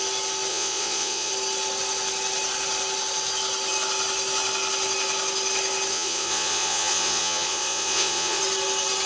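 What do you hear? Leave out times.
Bandsaw running and cutting a curve through a glued-up pine panel: a steady hiss of the blade in the wood over the hum of the machine.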